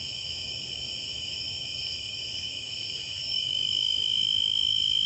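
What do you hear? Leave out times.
Crickets trilling steadily in two pitches, a lower one and a higher one.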